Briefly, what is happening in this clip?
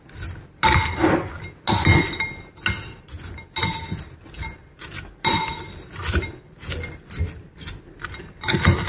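Metal utensils clinking against a ceramic bowl while tossing a salad: irregular sharp clinks, each with a short ring.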